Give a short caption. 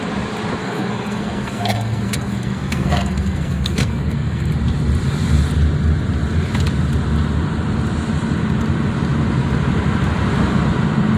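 Road and engine noise of a moving car heard from inside the cabin.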